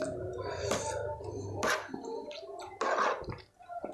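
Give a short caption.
Close-miked wet squelching of soft khichdi and yogurt kadhi being mixed by spoon and fingers and chewed.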